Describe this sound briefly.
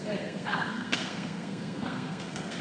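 A woman's voice saying a few short, indistinct words.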